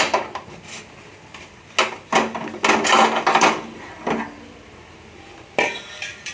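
Framed picture knocking and rattling against the wall and its nail as it comes off, in a run of sharp knocks and clatters, thickest and loudest about two to three seconds in, with a last knock near the end.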